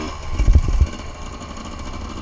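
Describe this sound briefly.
Enduro motorcycle engine running under throttle as the bike rides a dirt trail, its pitch rising and falling with gear changes and throttle, heard from an on-board camera.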